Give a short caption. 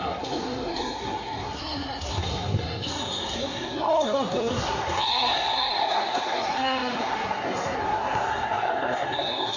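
Handball match in a sports hall: the ball bouncing on the court floor amid players' and onlookers' shouts, all echoing in the large hall.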